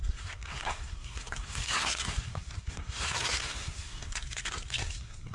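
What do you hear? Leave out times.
Hands groping for fish in wet mud and shallow water, squelching, sloshing and rustling water hyacinth leaves, in several noisy bursts with small clicks between.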